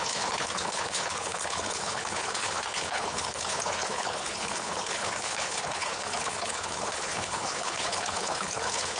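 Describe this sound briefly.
Steady rain hiss with a crackling fire, irregular sharp pops standing out here and there.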